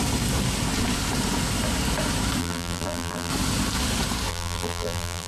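Chopped vegetables sizzling in oil in a frying pan. A wooden spatula scrapes and taps as boiled potato is pushed off a bowl into the pan and stirred in, with a sharper tap at the start and a few light ones after.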